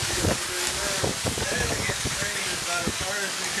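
Heavy rain falling hard in a thunderstorm downpour, a dense steady hiss of rain, with a voice talking over it.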